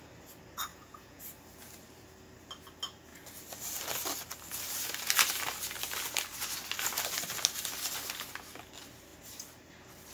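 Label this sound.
packing paper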